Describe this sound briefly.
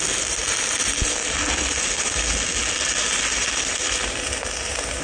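Crackling, sizzling hiss of a stick-welding (SMAW) arc burning a 2.6 mm electrode on steel, fed by a small inverter welder.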